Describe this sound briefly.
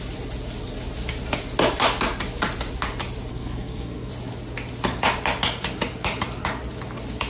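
Hands patting and pressing a ball of moist corn dough between the palms.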